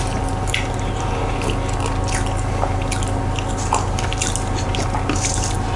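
Soft chewing and mouth sounds of people eating slices of banana chiffon sponge cake, with small scattered clicks of metal forks against the plastic cake trays.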